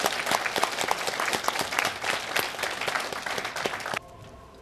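Audience applauding, many hands clapping densely, cut off abruptly about four seconds in.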